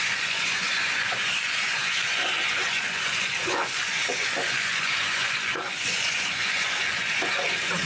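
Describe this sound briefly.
Pieces of stinging catfish sizzling steadily in a hot frying pan of sautéed tomatoes just after being added, with a few light knocks.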